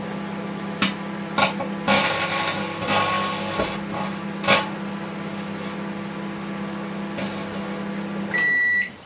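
Microwave oven running with a steady electrical hum while crumpled aluminium foil inside arcs, giving sharp snaps and a stretch of crackling from about two to four seconds in. Near the end the oven gives one beep as its ten-second cycle finishes, and the hum stops.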